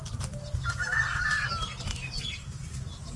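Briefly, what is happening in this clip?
Open-air field ambience: wind rumbling on the microphone, with small birds chirping.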